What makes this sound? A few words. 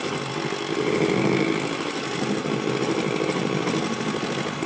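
hand mixer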